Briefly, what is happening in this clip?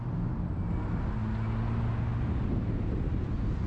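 An emergency vehicle's siren wailing in slow rising and falling sweeps.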